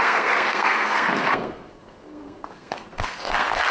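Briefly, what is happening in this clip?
Audience applause, a dense crowd of handclaps.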